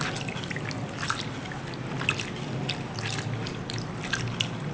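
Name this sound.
water splashing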